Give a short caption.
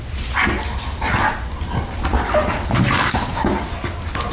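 A Doberman and a brindle dog play-fighting: a run of short, irregular dog noises and scuffles.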